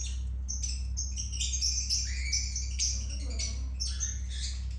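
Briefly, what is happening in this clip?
A group of lovebirds chattering: many shrill, overlapping chirps and squawks with no pause, over a steady low hum.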